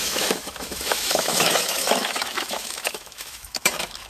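Ice cubes clattering and clinking as a hand digs through a plastic cooler packed with ice, with a couple of sharp clicks about four seconds in.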